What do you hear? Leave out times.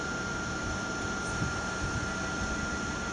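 Class 377 Electrostar electric train standing at the platform with its onboard equipment running: a steady hum and a constant high-pitched whine.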